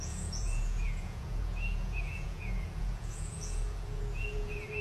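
Songbirds chirping in the woods, a string of short, quickly falling calls repeated every half second or so, over a steady low rumble on the microphone. A faint steady hum comes in about three-quarters of the way through.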